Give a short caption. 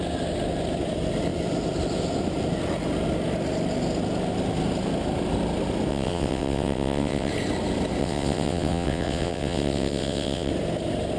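Small go-kart engine running hard, its revs rising and falling gently as the kart goes through the corners, heard close up from a helmet-mounted camera.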